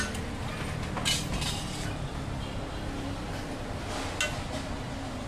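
Dishes and utensils clinking while lassi is made: a handful of sharp clinks over a steady low background rumble.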